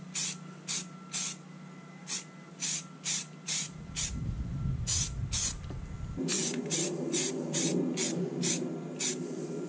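Aerosol spray-paint can (rattle can) spraying a base coat onto rifle magazines in a rapid series of short hissing bursts, roughly two a second, with a pause of a couple of seconds partway through.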